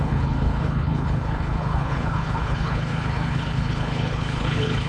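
A steady low engine drone with an even, unchanging pitch.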